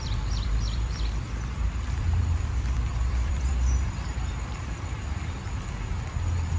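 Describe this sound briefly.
Outdoor ambience.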